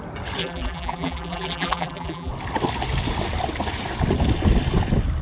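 A small hooked snook thrashing and splashing at the water's surface as it is played on the line, over steady wind noise on the microphone. The splashing and buffeting are loudest about four seconds in.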